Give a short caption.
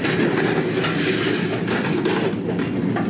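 Continuous clattering and rattling of metal objects.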